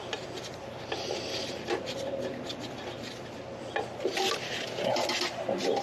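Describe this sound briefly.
Hand ratchet and socket clicking.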